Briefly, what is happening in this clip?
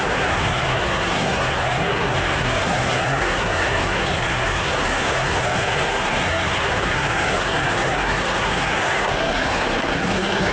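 A jeep's engine running as the vehicle crawls over a rough dirt hill road, its note wavering up and down, with road and wind noise, heard from the cab through an open window.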